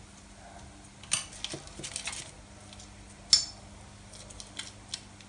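Small sharp clicks and taps of a metal cookie cutter being pressed through rolled dough against a stone countertop, with a brief scratchy rustle; the sharpest click comes about three seconds in. A faint steady hum runs underneath.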